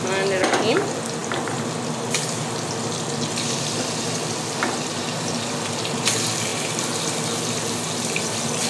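Beef chunks and bones sizzling as they are added to onions and garlic frying in hot ghee; a steady frying hiss that grows sharper about two seconds in and again about six seconds in.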